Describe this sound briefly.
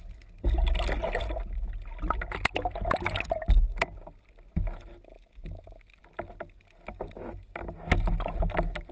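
Water sloshing and churning, heard muffled from under the surface, with scattered small knocks.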